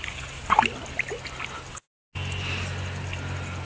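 Water splashing and dripping as a smallmouth bass is let go by hand into shallow water, with the loudest splash just before a second in. After a brief dropout about halfway through, a steady low hum takes over.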